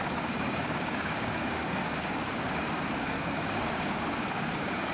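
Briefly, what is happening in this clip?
UH-60 Black Hawk helicopter running on the ground with its rotor turning: a loud, steady, even rush of twin turbine engines and rotor.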